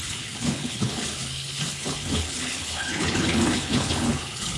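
Water running steadily from a kitchen tap into a sink, a continuous hiss.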